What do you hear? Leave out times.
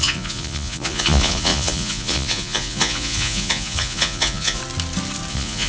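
Rice and egg sizzling in a hot frying pan while a spatula stirs and chops through them.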